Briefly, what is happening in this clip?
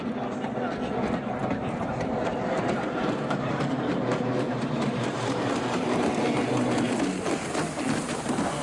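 Kyotei racing boats' two-stroke outboard engines running at speed with a steady high drone.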